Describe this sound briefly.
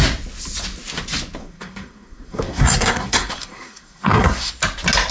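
Hand tools at work on a classic Mini's front swivel hub: irregular metal knocks and clicks as the tools are worked and set down.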